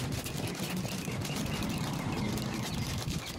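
Footsteps of a person walking, a run of faint repeated steps over steady low background noise.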